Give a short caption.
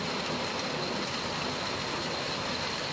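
Diesel engines of sugarcane harvesting machinery running steadily close by, a dense, continuous machine noise.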